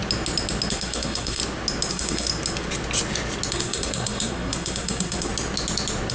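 G-Wolves Skoll SK-L3360 gaming mouse buttons clicking, the side buttons and then the main buttons, in quick runs of light, sharp clicks with short pauses between runs.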